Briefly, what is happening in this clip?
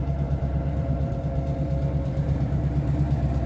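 General Motors 141 Class diesel-electric locomotive No. 146, its EMD two-stroke diesel engine running at low power as it approaches.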